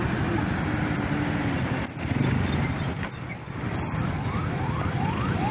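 Motorcycle engine running with road and wind noise while riding through traffic, heard from the rider's seat. In the last couple of seconds, several short rising tones come in quick succession over it.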